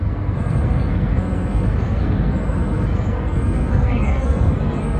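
Outdoor street ambience fading in: a steady low rumble of traffic with small birds chirping now and then.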